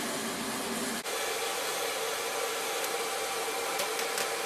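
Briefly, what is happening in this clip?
TIG welding arc on steel.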